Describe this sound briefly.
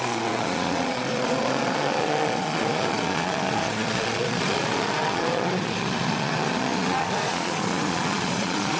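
Several four-cylinder demolition derby cars' engines revving up and down over one another without a break, as the cars push and ram each other, with a few crunching knocks of car bodies colliding.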